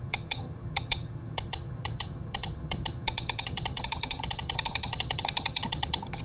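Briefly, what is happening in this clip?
Ninjutso Sora wireless gaming mouse's buttons clicking: scattered single clicks and several fast runs of rapid clicks, over a low steady hum.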